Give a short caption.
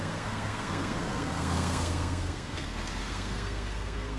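An SUV drives past close by.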